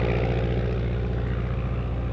langenfeld-wiescheid, graf von mirbach weg - flugfeld
morgens, abflug eines einmotorigen sportflugzeuges
soundmap nrw: social ambiences/ listen to the people - in & outdoor nearfield recordings